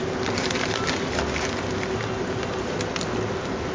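Bites and chewing of crispy deep-fried curry bread with a panko crust: a scatter of short, crisp crackles over steady street background noise with a faint steady hum.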